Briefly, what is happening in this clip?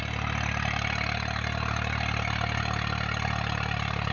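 Eicher tractor's diesel engine running steadily under load as it works through deep paddy-field mud, its note easing off briefly several times.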